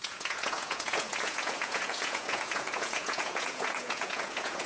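Audience of schoolchildren and adults applauding, the clapping starting all at once.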